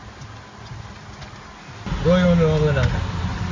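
A quiet stretch with a few faint ticks. About two seconds in, the sound cuts to inside a car: low engine and road rumble, and a loud, drawn-out shouted voice falling in pitch.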